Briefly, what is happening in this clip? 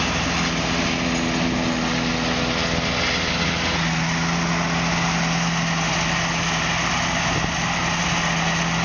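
McCormick MC 130 tractor engine running under load while driving a Lely Splendimo 320 M disc mower through standing grass: a steady, loud machine drone mixed with the whir of the spinning mower discs.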